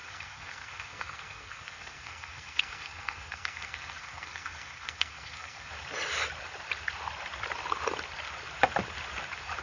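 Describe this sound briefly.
Steady outdoor background hiss with scattered light clicks of chopsticks against a plastic takeaway tray.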